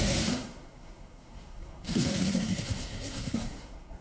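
Industrial sewing machine stitching through dress fabric in two runs: a short burst at the start, then a longer steady run from about halfway to near the end.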